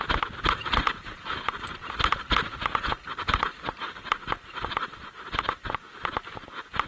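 Hurried footsteps crunching and swishing through dry meadow grass, with rustling stalks and clothing; the steps stop near the end.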